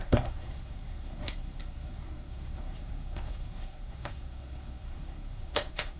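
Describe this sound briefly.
Scattered small clicks and taps of hands working cardstock and a roll of double-sided adhesive tape, with two sharper clicks close together late on.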